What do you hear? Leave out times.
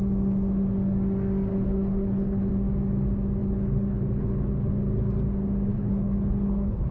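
Onboard sound from inside a VW Golf GTI TCR at high speed: its engine running steadily under load, with road and wind noise.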